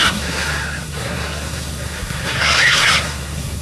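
Baitcasting fishing reel whirring in two short bursts, near the start and about three seconds in, as line is wound in against a hooked pike, over a steady low hum.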